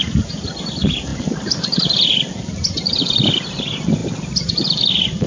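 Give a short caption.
Yellow-bellied prinia calling.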